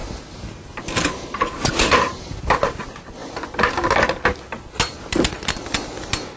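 Carpet power stretcher clicking and clacking irregularly as its toothed head is set into the carpet and levered to re-stretch it.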